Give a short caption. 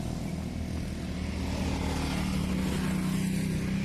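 Kawasaki Z250 parallel-twin motorcycle engine running steadily while being ridden, over a steady hiss of wind and road noise.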